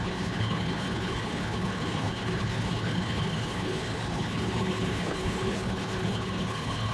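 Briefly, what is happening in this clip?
Boeing 777-300ER's GE90-115B turbofan running steadily: an even jet whine with a high steady tone over a low hum.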